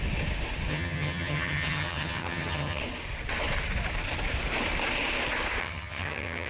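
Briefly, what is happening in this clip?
Mountain bike descending a loose dirt trail: wind buffeting the microphone over the noise of tyres rolling on dirt and the bike rattling.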